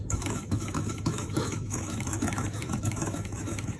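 Wire whisk stirring dry flour and sugar in a metal bowl, its wires ticking against the bowl in a quick, irregular patter.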